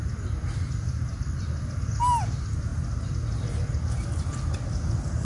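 Steady low rumble of wind noise on the microphone, with one short animal call falling in pitch about two seconds in.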